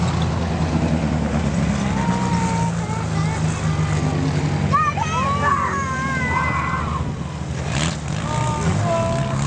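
Stock car engines running steadily as the cars lap a dirt track, a continuous low drone. Spectators' voices are heard over it in the middle of the stretch.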